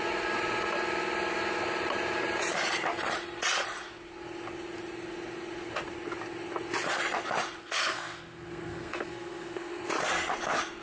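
Air-shift servo valves on a Caterpillar 7155 semi-automatic transmission venting in short, sharp hisses as it is shifted through the gears, in three clusters of several bursts about three to four seconds apart. A few single clicks come between the clusters, over a steady hum.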